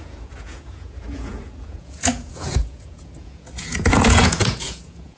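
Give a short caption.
Handling noises as toy horses are moved by hand in a cardboard stable.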